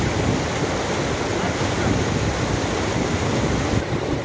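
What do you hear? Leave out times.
Fast-flowing river water rushing and churning around people standing in it.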